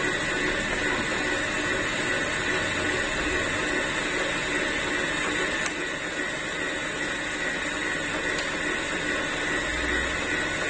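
Electric stand mixer running steadily while it mixes brownie batter, its motor giving a constant whine.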